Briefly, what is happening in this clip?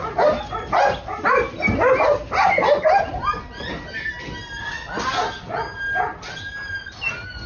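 Belgian Malinois dog whining excitedly.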